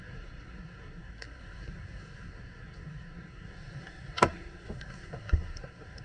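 Small handling noises of a screwdriver and a plastic electrical plug whose terminal screws are being tightened, mostly faint over a low steady rumble. A sharp click comes about four seconds in, then a dull knock about a second later as the plug is handled.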